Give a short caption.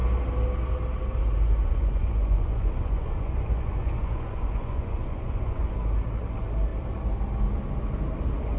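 Low steady rumble of road traffic and an idling car, picked up by a dash camera inside the stopped car, as a bus pulls past close alongside.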